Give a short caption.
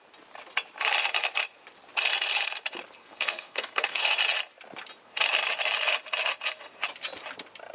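Manual chain hoists lowering an engine.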